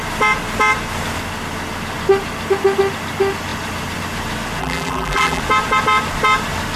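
Two car horns of different pitch honk in short toots, traded back and forth in a rhythm: three higher beeps at the start, a run of lower beeps about two to three seconds in, then about five quick higher beeps near six seconds. A steady low hum runs underneath.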